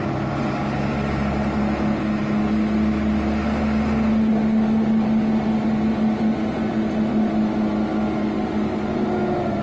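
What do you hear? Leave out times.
Ikarus 412 city bus heard from inside the passenger cabin while under way: a steady diesel drone with road noise. The engine note climbs a little.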